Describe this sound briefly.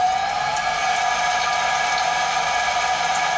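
DMC2 Mini desktop CNC mill whining as a 4 mm carbide end mill cuts 304 stainless steel under coolant spray, on an adaptive toolpath.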